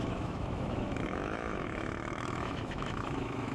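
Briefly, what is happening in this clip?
Honda sport quad's engine running under way across sand, the revs rising and falling.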